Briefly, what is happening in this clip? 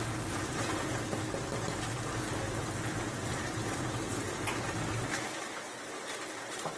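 Bulgur and vegetables sizzling in a frying pan as a steady hiss, with a few light clicks of a wooden spatula stirring against the pan.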